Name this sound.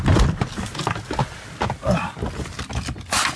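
car door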